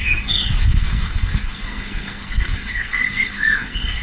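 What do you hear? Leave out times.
Small birds chirping in short, gliding notes, with irregular gusts of wind rumbling on the microphone.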